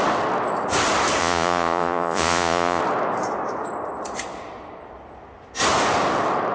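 Glock 32 Gen 4 pistol firing .40 S&W through a factory Glock 23 barrel in place of its .357 SIG barrel: four shots, three about a second apart, then a pause of about three seconds before the last, each with a long echo off the indoor range's walls. A couple of light ticks fall in the pause. The converted pistol is cycling and feeding normally.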